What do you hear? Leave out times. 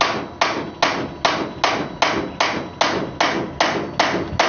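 Hand hammer driving a cold chisel into the edge of a hole in a steel plate, chipping the metal away.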